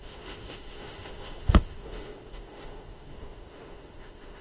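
Oil-paint brush strokes scratching and dabbing on a canvas, with a single sharp knock a little under two seconds in.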